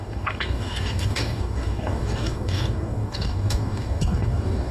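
A few faint, short clicks and rubbing sounds of hands handling equipment, over a low steady hum.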